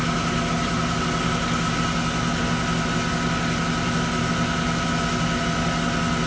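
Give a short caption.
A steady machine hum with several constant pitched tones over a low noise, unchanging throughout.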